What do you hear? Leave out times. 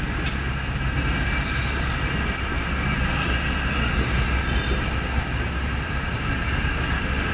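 A steady mechanical rumble with a held high whine.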